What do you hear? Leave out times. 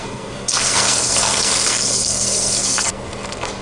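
Chopped kimchi sizzling as it is stir-fried in a pan, with repeated scraping and knocking as it is stirred.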